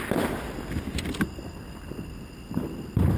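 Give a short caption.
Fireworks going off: a string of sharp bangs and pops.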